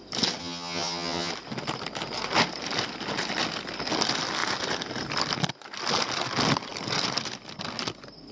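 Plastic fish-shipping bags and newspaper packing in a polystyrene box rustling and crinkling as they are handled, with a brief pause a little past halfway.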